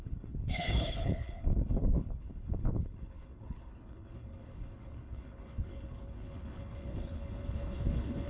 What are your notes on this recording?
Simple dictophone. Train wheels sound and wind sound.